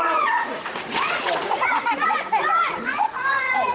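Water blown through a foam pool noodle spraying out and splashing into the pool for under a second, about half a second in, surrounded by laughter and squeals.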